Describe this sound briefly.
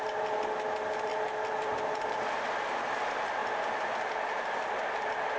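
Cab noise of an FS E.656 electric locomotive under way: a steady mechanical hum with several held whining tones over the running noise of the train on the track.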